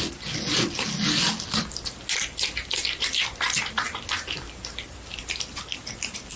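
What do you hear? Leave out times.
A cat eating juicy watermelon flesh.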